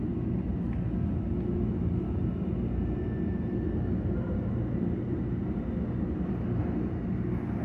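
Interior running noise of a SEPTA Subway-Surface trolley car (a Kawasaki light rail vehicle) in the subway tunnel: a steady low rumble of wheels on rail and traction motors, heard from inside the car.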